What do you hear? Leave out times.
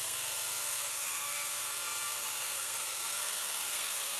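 Makita UC4041A 1800 W electric chainsaw cutting through a thick log.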